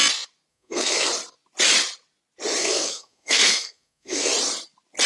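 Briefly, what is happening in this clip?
A man doing slow-paced bhastrika (bellows breath) pranayama, forceful breathing through the nose.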